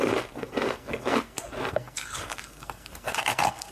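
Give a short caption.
A person biting and chewing a block of frozen ice with a powdery top, close to the microphone: an unbroken run of sharp, irregular crunches and crackles as the ice breaks between the teeth.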